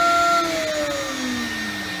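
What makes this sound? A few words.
CNC spindle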